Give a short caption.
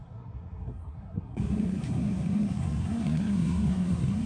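Low background rumble of engines.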